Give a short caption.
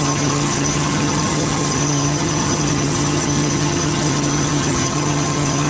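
Steady drone of a running engine, with a constant low hum and a faint high whine that never change. It is not the DC-7B's own radial engines, whose propellers are standing still.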